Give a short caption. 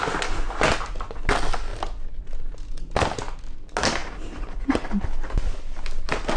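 Thin clear plastic box or tray clattering, crinkling and scraping on a wooden floor as dogs nose and paw at it to get treats hidden underneath: irregular clicks and scrapes, with short gaps between.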